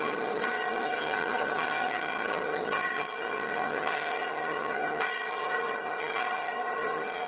Staré Mesto, Slovenská republika - The Bells of Blumental church